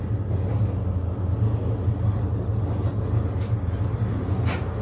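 Running noise inside a HB-E300 series hybrid railcar under way: a steady low drone from the drive, with a few faint clicks from the wheels on the rails, one clearer near the end.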